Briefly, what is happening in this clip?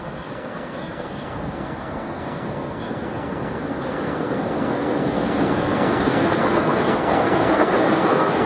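Freight train of car-carrier and timber-loaded wagons running past over a level crossing.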